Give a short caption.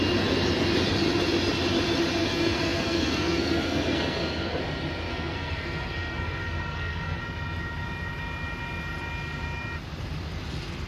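Freight cars of a Union Pacific manifest train rumbling over a grade crossing while the crossing bell rings steadily.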